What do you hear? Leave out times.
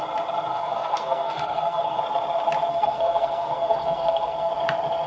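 DCC sound decoder in an O gauge Class 08 diesel shunter model playing the engine running steadily as the locomotive moves slowly, heard through the model's small loudspeaker.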